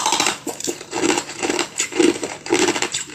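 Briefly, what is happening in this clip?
Ice being bitten and chewed.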